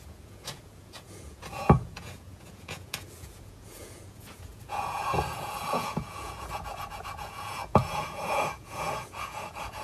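Cast-iron lathe saddle knocked down onto a surface plate, then rubbed back and forth across it for several seconds with another knock partway through. This is the part's machined face being spotted against the surface plate to check that it sits without rock and to show the high spots before scraping.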